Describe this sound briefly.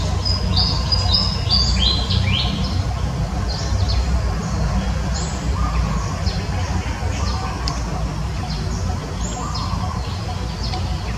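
Birds chirping.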